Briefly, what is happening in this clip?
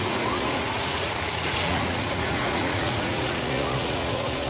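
Engines of several demolition derby pickup trucks revving, rising and falling in pitch over a continuous dense roar.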